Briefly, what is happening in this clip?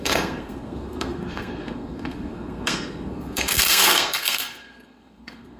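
Metal clicks and knocks of hand tools working a part loose at a bicycle's crank. The taps are scattered.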